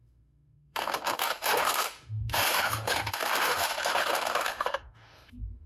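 Hard plastic toy capsules and containers clattering and rattling as they are handled, in two long runs of dense clicking.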